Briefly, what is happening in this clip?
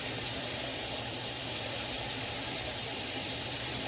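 Kitchenware clinking and clattering.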